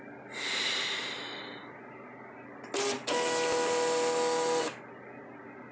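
A short hiss that fades away, then a Zebra LP2844 thermal label printer feeding and printing a shipping label. The feed motor gives a brief burst, pauses, then runs steadily with a whine for about a second and a half and stops abruptly.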